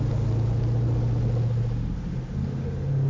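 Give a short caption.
Jet boat running at speed: a steady engine drone under the rush of the water jet and spray.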